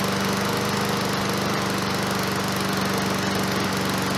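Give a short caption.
Honda single-cylinder walk-behind mower engine running steadily just after a pull-start.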